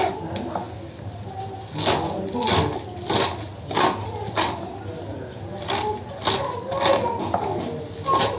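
Kitchen knife chopping fresh herbs on a plastic cutting board: irregular sharp knocks of the blade on the board, about one or two a second.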